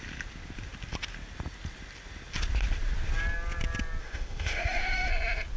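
Sheep bleating twice, about a second apart, over a steady low rumble.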